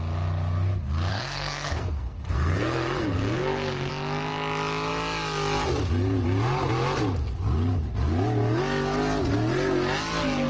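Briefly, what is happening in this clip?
Formula Offroad unlimited-class buggy's engine revving hard under load.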